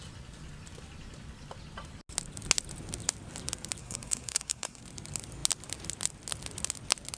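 Glowing charcoal fire crackling, with sharp pops and ticks coming several times a second, starting suddenly about two seconds in and cutting off near the end. Before that there is only a low steady rumble.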